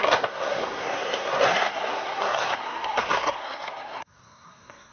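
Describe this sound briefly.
Skateboard wheels rolling over rough concrete.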